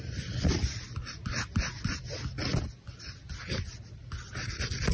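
Pencil sketching on lined notebook paper: soft scratching strokes, broken by about four sharp taps.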